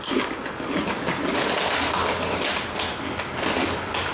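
Close-miked chewing of a Doritos tortilla chip topped with hot crab dip: irregular crisp crunches, one after another, starting just after the bite.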